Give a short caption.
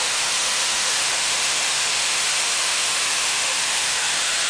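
Loud, steady hiss of static-like white noise, strongest in the upper range, with no breaks or changes.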